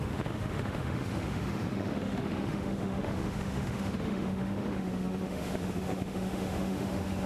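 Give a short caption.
Quadcopter drone's motors and propellers buzzing steadily at close range, with wind on the microphone. Now and then a fainter engine sound rises and falls beneath it, from dirt bikes revving on the track.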